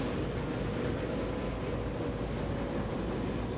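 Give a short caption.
Stainless-steel potato chip processing machinery running: a steady mechanical clatter with a wavering hum and scattered clicks.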